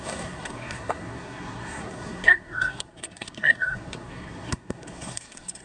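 Someone whistling a short two-note call twice, about a second apart, each time a high note dropping to a lower held one.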